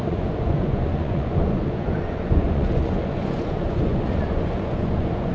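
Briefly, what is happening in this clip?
Wind buffeting the microphone: a steady low rumble.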